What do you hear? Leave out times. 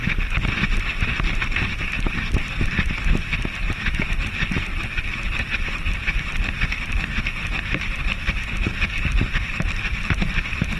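Rubbing and irregular clicking from a camera strapped to a walking Border Collie's harness, over a steady hiss.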